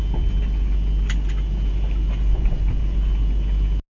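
Steady low road and engine rumble heard from inside a truck's cab, with a sharp click about a second in and a lighter one just after.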